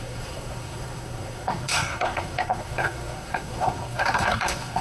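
A screwdriver and screw clicking and scraping against the metal chassis of a 1928 RCA Victor Model 28V radio as a screw is worked toward a mounting hole. The sharp, irregular metallic clicks start about one and a half seconds in and come thicker near the end.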